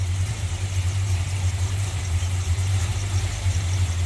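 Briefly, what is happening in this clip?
1967 Plymouth Belvedere GTX's 440 Super Commando big-block V8 idling steadily, with no revving.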